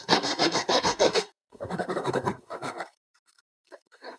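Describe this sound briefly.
A fine-toothed hand saw cutting a small piece of wood in quick, short strokes.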